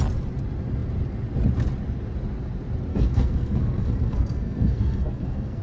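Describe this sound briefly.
A car on the move, heard from inside the cabin: a steady low rumble of engine and road noise, with a few light clicks and knocks scattered through it.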